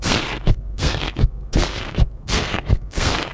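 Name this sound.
slime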